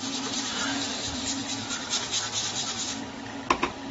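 Sponge dauber dabbing ink onto cardstock around a balloon die used as a mask: a quick run of faint, soft pats that stops about three seconds in. A couple of light clicks follow near the end.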